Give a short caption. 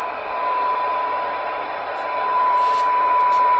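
A Cobra 29 XLR CB radio's speaker plays a steady 1 kHz test tone mixed with receiver hiss during a SINAD sensitivity test. The weak signal generator carrier, near −110 dBm on channel 19, is sinking toward the noise floor.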